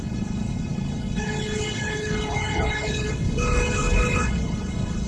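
Vehicle horn honking twice over a steady low rumble of road traffic: a long honk of about two seconds, then a shorter one at a slightly higher pitch.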